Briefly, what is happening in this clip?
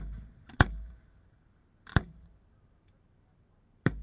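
Aerial fireworks shells bursting one after another, about fifteen sharp booms at uneven spacing, some in quick clusters, each trailing off in a short echo.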